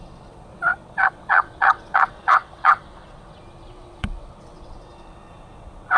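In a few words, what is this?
turkey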